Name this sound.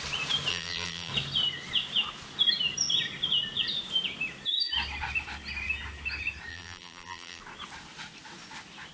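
bird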